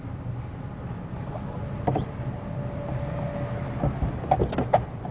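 Inside a stopped car: a steady low hum with several sharp clicks and knocks of people moving in their seats, a couple about one and a half seconds in and a cluster in the last second and a half.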